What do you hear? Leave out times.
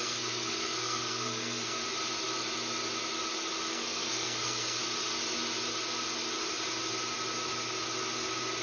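A floor sanding machine running on a hardwood floor with its canister dust vacuum drawing through the hose: a steady motor whine and suction hiss.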